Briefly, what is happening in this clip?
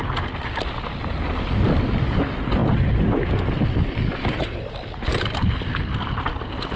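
Wind rushing and buffeting over the microphone on a fast mountain-bike descent, mixed with irregular clattering and knocks from the Radon Swoop 8.0 AL enduro bike as it rides over rough trail.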